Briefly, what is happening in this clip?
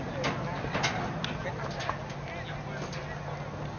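Scattered knocks and clanks from a metal horse-race starting gate while horses are loaded. Under them are people talking in the background and a steady low hum.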